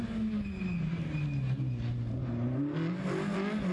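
Rally car engine running hard as the car passes, its note falling steadily for about two and a half seconds, then rising again as it accelerates.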